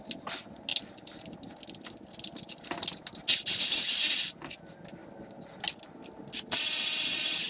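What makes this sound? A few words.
electric ratchet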